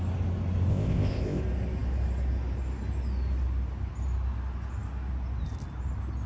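Low, steady engine rumble of a nearby motor vehicle, dropping a little in pitch about half a second in.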